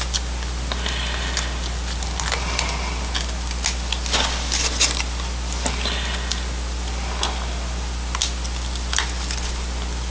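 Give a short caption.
Scattered light clicks and soft rustles of paper craft work: foam adhesive dots (Stampin' Dimensionals) being peeled from their backing sheet and pressed onto small die-cut cardstock birds, over a low steady hum.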